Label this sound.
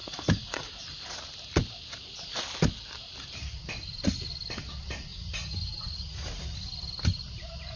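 digging pole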